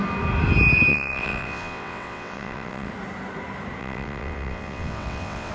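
Tail end of a freight train of empty container flat wagons rolling away over the rails, with a brief high wheel squeal about half a second in. The rumble then fades away.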